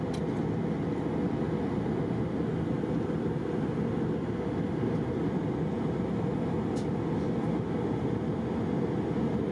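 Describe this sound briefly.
Steady roar of an Airbus A319 in flight, heard inside the passenger cabin: engine and airflow noise, deep and unchanging.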